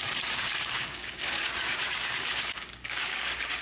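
Parchment paper crinkling and rustling in three bursts as the paper-lined glass baking dish is gripped by the paper's edges and jostled to level the batter.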